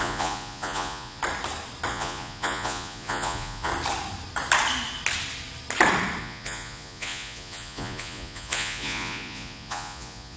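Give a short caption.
Table tennis rally.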